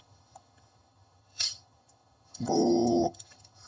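Toy cap-gun revolver firing a single paper roll cap: one sharp crack about one and a half seconds in. A drawn-out vocal exclamation follows soon after.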